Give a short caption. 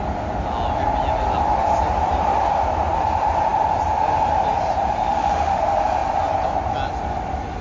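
Inside a moving metro train.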